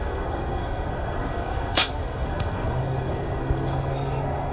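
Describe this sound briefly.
A single shot from a compound bow.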